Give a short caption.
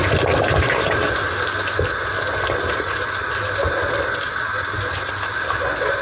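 Tomato stew simmering faintly in a stainless steel pot, with a wooden spoon knocking and scraping as it stirs.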